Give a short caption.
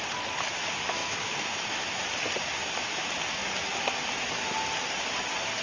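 Steady rain falling, with now and then a sharp tick of a single drop landing close by.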